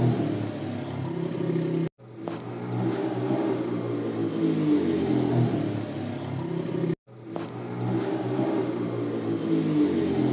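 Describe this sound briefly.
Motorcycle engine revving up and down.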